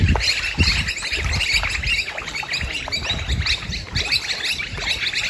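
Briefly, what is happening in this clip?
Birds chirping and twittering in a busy chorus.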